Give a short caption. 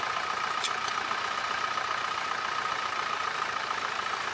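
Vintage tractor engines running steadily while pulling a plough through the field.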